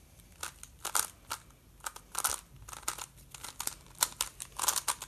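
Plastic stickerless megaminx being turned quickly by hand: irregular clacking of its faces, several clicks in quick flurries with short pauses between.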